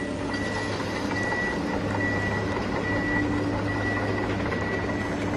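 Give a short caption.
Toy RC excavator's small electric motors and gears running as it swings round and lowers its boom and bucket: a steady hum with a thin high whine that comes and goes.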